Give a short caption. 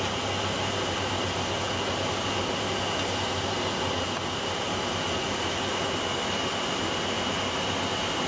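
Steady in-flight cockpit noise of an ATR 72 turboprop airliner: a low drone from the engines and propellers under rushing airflow, with a thin high-pitched whine held on top.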